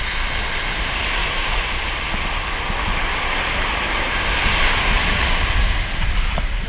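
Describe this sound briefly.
Small surf breaking and washing up the beach at the water's edge.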